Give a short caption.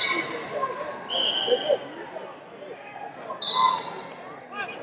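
Voices and shouts from a crowd echoing in a large arena.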